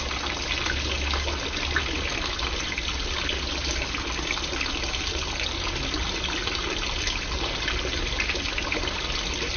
Petersgasse, Basel, Schweiz - Brunnen an der Petersgasse
fountain in the empty Petersgasse on a winter morning, a bell rings from the Peterskirche nearby